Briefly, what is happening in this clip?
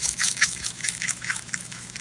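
A rabbit chewing leafy greens.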